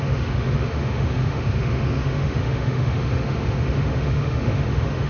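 Gas furnace running with its burners lit and the blower fan on, a steady rush of air over a low, even hum.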